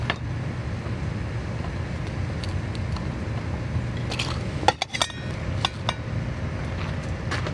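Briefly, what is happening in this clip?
Portable gas stove burning steadily under a stainless steel pot of water at the boil, with a few sharp metallic clinks of the pot lid and dishes.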